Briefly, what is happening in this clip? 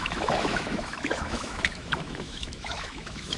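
Kayak paddling: the blades dipping and splashing in the water at an irregular pace, with drips, over a low wind rumble on the microphone.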